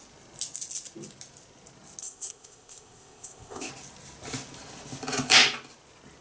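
Small garlic cloves being peeled by hand, the papery skin rustling and crackling in scattered small clicks, then a knife cutting on a wooden board, with one sharper knock about five seconds in.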